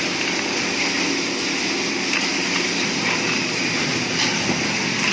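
Steady background hum and hiss of a running machine, with a few faint clicks.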